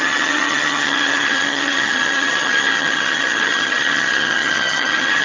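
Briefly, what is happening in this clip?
Multirotor drone's electric motors and propellers whining steadily in flight.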